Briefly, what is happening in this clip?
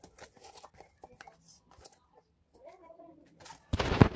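Tinsel garland rustling and crinkling as it is handled and pressed around a cardboard disc, with tape tearing off the roll and a few sharp clicks and taps.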